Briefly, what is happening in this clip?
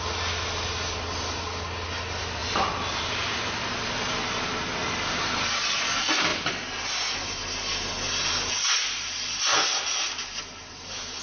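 Car exhaust pipe being cut through underneath the car, a harsh steady hiss of metal cutting with sparks, broken by a few short pauses.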